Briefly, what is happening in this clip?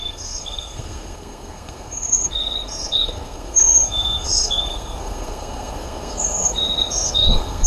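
Small birds calling with short, high chirps repeated again and again over a faint outdoor hush.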